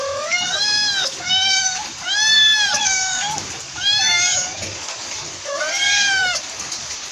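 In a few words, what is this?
cat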